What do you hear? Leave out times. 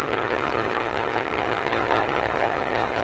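Steam-hauled passenger train running past at a distance, a steady rumble of wheels on the rails that slowly grows louder.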